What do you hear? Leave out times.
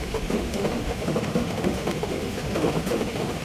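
Steady rain falling, with many small drops ticking and pattering on a surface.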